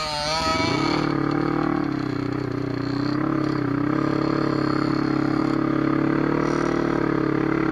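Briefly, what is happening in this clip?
Quad engine heard from onboard, running on throttle.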